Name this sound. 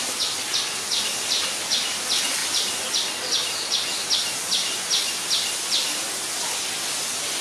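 animal call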